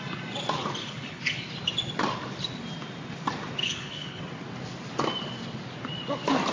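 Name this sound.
tennis ball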